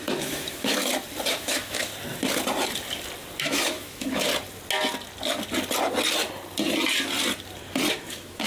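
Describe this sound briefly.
A perforated metal ladle scraping and knocking against the sides and bottom of a large metal pot in quick, irregular strokes, stirring garlic paste into a thick tomato masala, with a faint sizzle between strokes.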